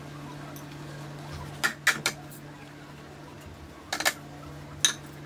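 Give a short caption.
Ceramic bowls, plates and spoons clinking and knocking together as they are hand-washed and stacked in a sink.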